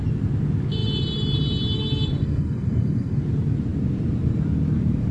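Diesel locomotive of a passenger train rumbling steadily as the train pulls out, with a brief high-pitched whine about half a second in that lasts just over a second.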